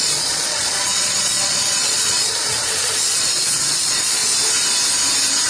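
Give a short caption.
Electric angle grinder with an abrasive disc grinding down a weld on square steel tubing: a loud, steady, high-pitched grinding whine, broken by several short changes in the noise.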